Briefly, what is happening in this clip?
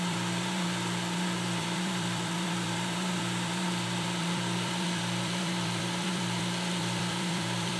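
Cooling fan of a Dahua PoE network video recorder running.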